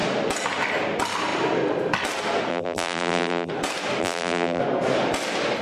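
Airsoft pistol firing single shots: about eight sharp cracks, spaced a little under a second apart, over a steady background din.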